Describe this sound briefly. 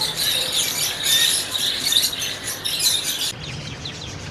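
Caged lovebirds chirping and chattering.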